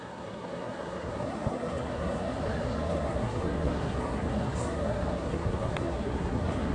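Diesel-electric locomotive running with a low rumble and a steady hum. It grows gradually louder as it draws nearer.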